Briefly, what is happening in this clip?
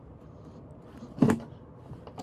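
Pneumatic brad nailer firing two nails into wooden boards.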